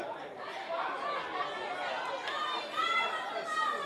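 Overlapping chatter and calls from several voices at a youth football pitch, some of them high-pitched shouts, growing more prominent in the last second or so.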